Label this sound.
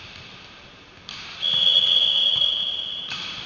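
referee whistle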